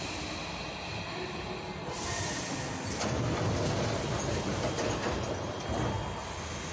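Hankyu 8000 series electric train running, heard from inside its front car: a steady rumble that swells to a louder rattle with a few sharp clicks from wheels on the rails about three seconds in, easing back near the end.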